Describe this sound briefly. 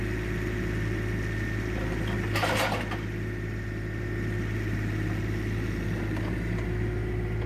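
Yanmar mini excavator's diesel engine running steadily, with a constant high whine, as the machine tracks off a flatbed truck deck onto the ground.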